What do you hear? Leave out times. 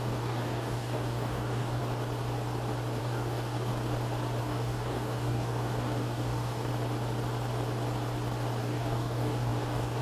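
A steady low machine hum with an even hiss over it, unchanging, with no knocks or rhythmic sounds.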